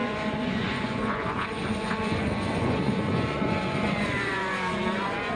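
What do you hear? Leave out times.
Gas-engined Wiplash Gasser RC helicopter, with a rotor of about 1.7 m, flying aerobatics: the engine and rotor sound rises and falls in pitch again and again as the model is thrown through its manoeuvres.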